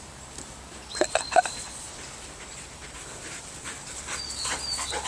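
Border collie panting, with a few short high whines about a second in, then a run of quick, rhythmic panting.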